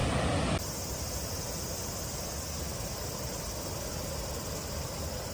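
Waterfall cascading over rocks, a loud steady rush of water. About half a second in it cuts off suddenly to a quieter, even rushing noise.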